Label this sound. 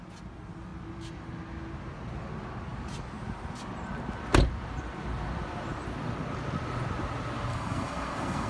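car door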